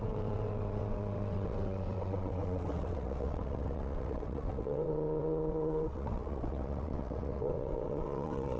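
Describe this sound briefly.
Yamaha MT-09's inline three-cylinder engine pulling through traffic from the rider's seat.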